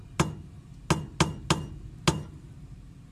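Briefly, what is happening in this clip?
Hammer blows on a tool set against the crimped, staked collar of a rear wheel hub nut, knocking the bent lip back out so the locked nut can turn.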